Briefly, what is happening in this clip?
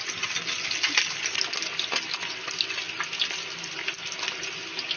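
Fish pieces frying in hot oil in a karahi.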